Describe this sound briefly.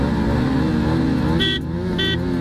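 Yamaha R15 V3's 155 cc single-cylinder engine accelerating hard through the gears: the revs climb, drop at each upshift and climb again, heard with wind rush from the riding motorcycle.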